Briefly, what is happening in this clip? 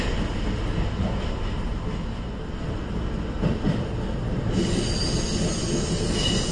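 Inside a KiHa E120 diesel railcar on the move: steady engine and rail rumble.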